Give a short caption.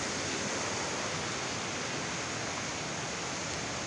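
Shallow river water flowing and rippling, a steady rush of water noise.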